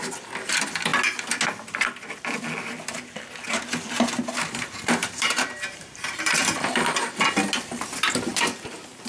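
Power supply cables being unplugged and gathered inside a desktop PC's sheet-metal case: irregular clicks, taps and rustles of plastic connectors and wire bundles, with a few sharper clicks among them.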